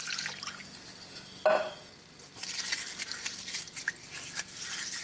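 Kerosene pouring from a can into a plastic solvent pan over a lathe chuck body, trailing off in the first half second, then a sharp knock about two seconds in. After that, a brush scrubs the chuck body in the kerosene for about three seconds with a scratchy, swishing sound.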